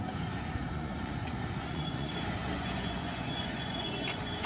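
Steady roar of a high-pressure gas burner firing under a large steel wok, with a couple of sharp clanks of the metal ladle against the wok.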